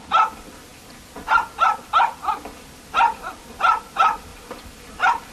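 A dog barking faintly, about a dozen short barks, mostly in quick pairs with pauses between.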